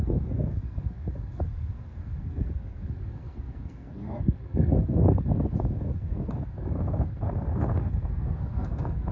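Wind buffeting the microphone, with faint indistinct voices. Just before the end comes a single sharp click: a putter striking a golf ball.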